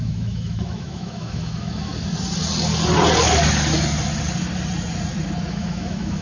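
A motor vehicle passing by, its noise swelling to a peak about three and a half seconds in and then fading, over a steady low engine hum.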